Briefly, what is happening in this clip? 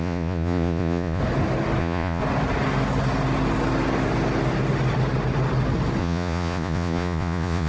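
Diesel multiple unit (Class 170 Turbostar) moving off.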